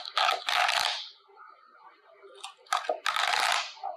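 Chef's knife cutting through celery stalks on a wooden cutting board: two quick runs of crisp crunching cuts, one at the start and one about three seconds in.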